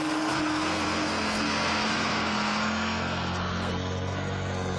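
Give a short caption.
Two BMW E30 3 Series cars launching from a drag-race start: engines running at the line.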